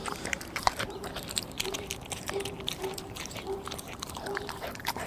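Pit bull–German shepherd mix dog chewing a raw chicken drumstick: irregular wet crunches and clicks of teeth on meat and bone.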